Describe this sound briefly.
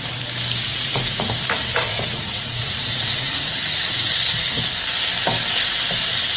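Chicken pieces with onion and green chillies sizzling steadily in a hot nonstick frying pan after a splash of water, stirred with a silicone spatula.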